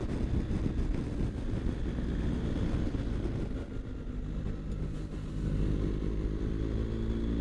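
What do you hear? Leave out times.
BMW R1250 GS boxer-twin engine running under way, rising in pitch several times as the bike accelerates out of bends and dropping back each time the throttle eases or the gear changes.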